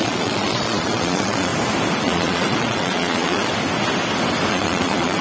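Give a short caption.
Steady rush of flowing water, an unbroken even hiss with no change in level.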